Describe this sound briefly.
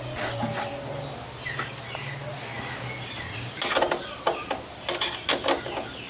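Scattered metallic clinks and knocks of hands and tools at work on a tractor engine's fuel filters, over a faint steady hum.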